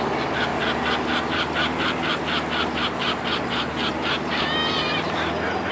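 Gulls calling: a rapid, even run of call notes, about five a second, for nearly four seconds, followed by a few drawn-out rising and falling cries.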